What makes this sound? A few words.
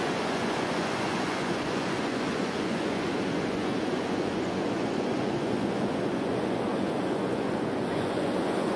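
ocean surf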